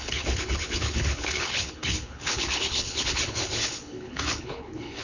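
150-grit sandpaper rubbed by hand in quick back-and-forth strokes over a painted MDF cabinet door, lightly scuffing off peeling paint. The strokes stop about three and a half seconds in, leaving a few faint scrapes.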